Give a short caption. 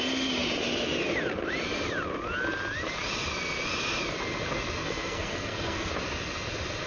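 E-flite F-16's 70 mm electric ducted fan whining as the model jet taxis on the ground under throttle.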